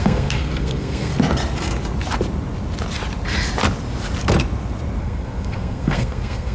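Soft footsteps and small knocks on a hard floor, spaced irregularly about a second apart, over quiet room tone.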